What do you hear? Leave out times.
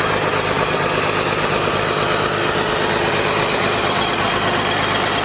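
Freshly rebuilt Mercedes-Benz OM366 inline-six diesel engine running steadily at idle on its test run.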